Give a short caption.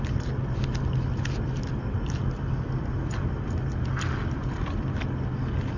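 People eating: scattered small clicks and scrapes of utensils and chewing over a steady low hum.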